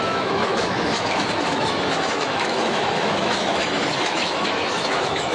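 Din of a room full of pinball machines being played at once: a steady wash of noise with many short, sharp clicks and knocks.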